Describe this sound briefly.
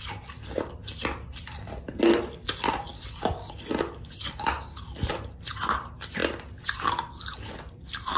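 Close-up crunching and chewing of hard, gritty Mexican clay pot pieces.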